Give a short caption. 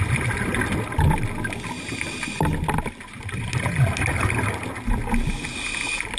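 Scuba diver's breathing heard underwater through a camera housing: exhaled bubbles rushing out in irregular surges.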